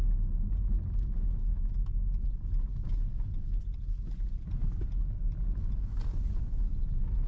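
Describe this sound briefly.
Road noise inside the cabin of a Mitsubishi ASX II driving slowly over cobblestones and broken pavement: a steady deep rumble from the tyres and suspension, with a few light knocks from bumps.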